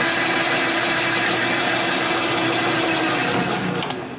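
Metal lathe running with its chuck spinning as it takes a light cut of about three thousandths on a test bar. It is a steady whir with a hum, which falls away sharply near the end as the lathe winds down.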